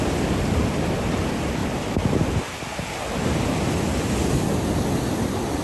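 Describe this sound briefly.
Sea waves washing on the beach as a steady wash of surf, with wind gusting on the microphone.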